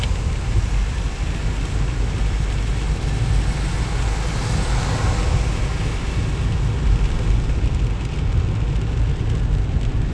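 Car driving on a wet road, heard from inside the cabin: a steady low rumble with a hiss of tyres on water.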